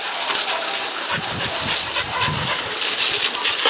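Garden hose spraying water with a steady hiss onto gravel, with a dog playing and snapping at the stream.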